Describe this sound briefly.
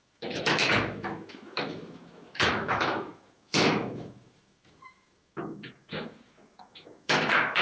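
Table football in play.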